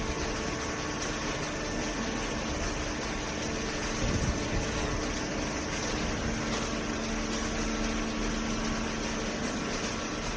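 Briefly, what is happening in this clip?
Cardboard baling line running: the hydraulic baler's power unit and the feed conveyor give a steady mechanical hum with a few faint steady tones.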